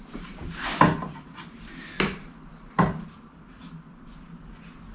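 Light wooden knocks and clicks from the chair's pine parts and bar clamps being handled, three short ones about a second apart and a louder knock at the very end.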